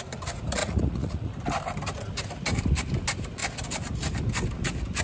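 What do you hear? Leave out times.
A tamping pole packing wet concrete into the gap of a steel ring mould, a rapid run of sharp knocks as it is worked up and down against the metal forms.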